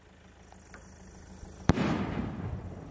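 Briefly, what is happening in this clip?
Sony Fireworks "Poland" sky-shot shells firing.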